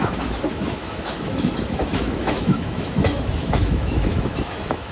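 ICF passenger coach wheels clacking irregularly over rail joints and points, over a steady running rumble, heard from aboard the moving train as it enters a station.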